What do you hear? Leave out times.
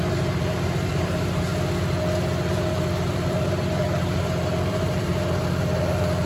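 John Deere 5045E tractor's three-cylinder diesel running steadily under load, driving a John Deere MX8 rotary cutter through the PTO while bush hogging, with a steady high whine above the engine note.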